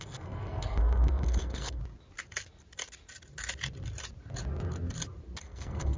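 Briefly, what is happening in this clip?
Thin spatula scraping and clicking against the broken edge of a glazed ceramic bowl shard as urushi lacquer paste is spread along it: scattered small sharp clicks.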